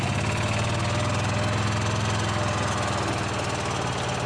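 Golf cart's small petrol engine running steadily as the cart drives along, with a fast low pulsing throb.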